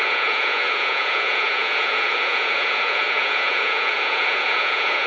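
CB radio receiver hiss: steady band static through the radio's speaker, with no station coming through.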